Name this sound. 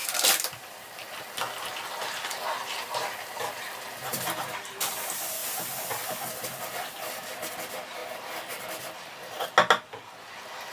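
pasta pouring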